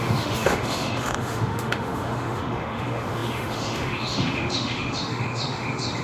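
A songbird singing outdoors: a run of short down-slurred chirps that comes quicker, about two a second, in the second half, over a steady low background hum.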